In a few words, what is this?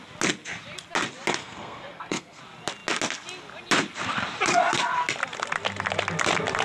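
gunshots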